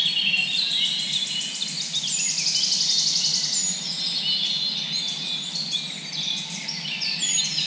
Zielonka Forest Landscape Park, Poland - Birds in the morning
early morning trip to Zielonka Forest in Greater Poland Voivodship, Poland; these days finding a place unpolluted with man-made sounds becomes a real challenge so the only suitable time of the day is dawn; Birds seem to like it as well ;)
Recorded with PCM-D100 and Clippy EM270 Stereo Microphones